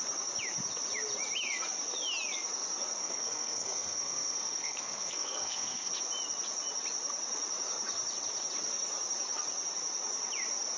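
Steady high-pitched insect chorus, with a bird giving two short runs of quick, sliding whistled notes, about half a second in and again near the end.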